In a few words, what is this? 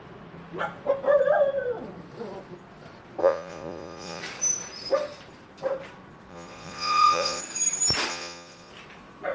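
dog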